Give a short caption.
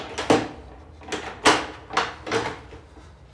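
Scuffle noises.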